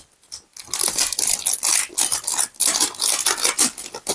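Packaging crinkling and tearing by hand while board-game components are unpacked: a dense run of irregular crackles starting about a second in and stopping shortly before the end.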